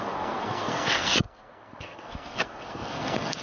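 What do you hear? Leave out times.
Strong wind blowing steadily.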